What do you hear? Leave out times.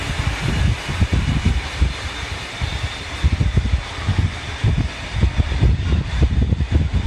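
Passenger train of heritage carriages rolling past on steel rails.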